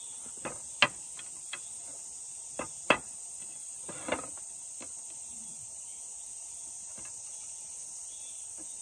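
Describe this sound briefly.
Steady high-pitched insect drone, broken by scattered sharp knocks and clacks of tent-stake hammers, a steel Snow Peak peg hammer and a brass-headed, wooden-handled MSR stake hammer, being handled and set down on a slatted wooden table.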